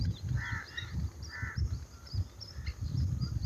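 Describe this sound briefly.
Birds calling: about four short, harsh caws, with thin high chirps of small birds throughout. Irregular low rumbling, the loudest sound, runs under the calls.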